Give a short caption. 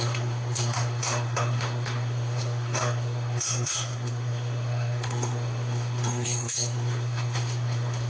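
Light metal clinks and taps as metal pieces are set into a milling-machine vise.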